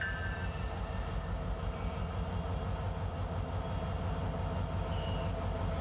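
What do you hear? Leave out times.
Diesel-hauled freight train running close by, a loud steady heavy rumble throughout.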